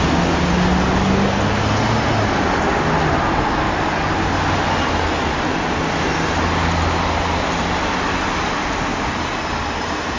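Road traffic noise: vehicle engines and tyres as a steady low noise that slowly fades.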